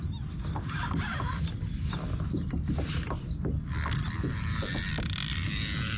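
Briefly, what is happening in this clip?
Clicks and knocks of fishing rod, reel and paddle being handled against a plastic kayak, over a steady low rumble.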